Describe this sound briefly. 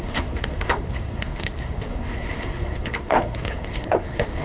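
Screwdriver backing out the power-supply screws on the back of a Dell OptiPlex 790 tower.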